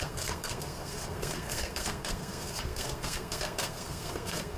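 A deck of tarot cards being shuffled by hand, a steady irregular run of quick card-edge clicks and riffles.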